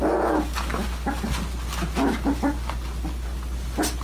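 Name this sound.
puppy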